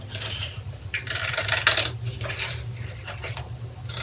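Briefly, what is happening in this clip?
Scissors snipping through thin card in a run of short, irregular cuts, over a steady low hum.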